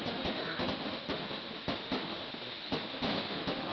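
Fireworks going off close by: a rapid, irregular string of sharp bangs and crackling, with aerial shells bursting overhead.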